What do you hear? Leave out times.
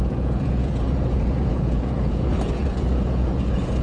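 Steady in-cabin drive noise of a 1989 Jeep Cherokee XJ cruising at about 40 mph: a low drone from its inline-six engine and drivetrain, mixed with road noise from its 35-inch tyres.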